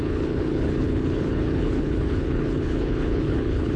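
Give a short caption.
Triumph Street Scrambler's 900 cc parallel-twin engine running at a steady cruising speed on the open road, over road noise.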